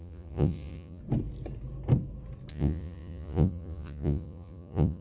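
Car's seatbelt warning chime beeping over and over, seven evenly spaced beeps at about three every two seconds, over the steady hum of the moving car. It is set off by the dog sitting on the passenger seatbelt.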